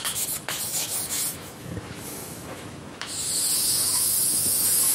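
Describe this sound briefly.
Chalk writing on a chalkboard: quick taps and short scratches as letters are formed.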